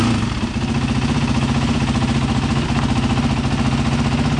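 Dirt bike engine, freshly kick-started, dropping back from a brief rev right at the start and then idling steadily with an even firing pulse.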